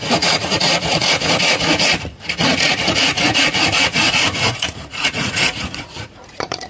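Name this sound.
rasping strokes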